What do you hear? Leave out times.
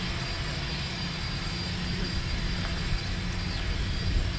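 Jet engines of a JASDF U-4 (Gulfstream IV, twin Rolls-Royce Tay turbofans) running at a distance while it taxis: a steady rushing hum with a faint high whine.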